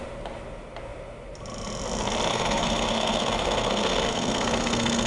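Homemade reed switch electric motor with a small propeller starting up: a few faint clicks, then about a second and a half in a fast buzzing rattle builds as the motor spins up, settling into a steady run.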